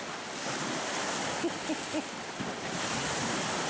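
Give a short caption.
Lake waves washing and breaking against a rocky shoreline.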